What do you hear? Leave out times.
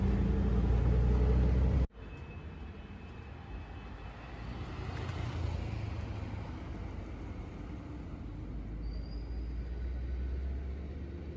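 Auto-rickshaw's small engine running with a loud, steady rumble and rattling road noise, heard from inside the open cabin while it drives through traffic.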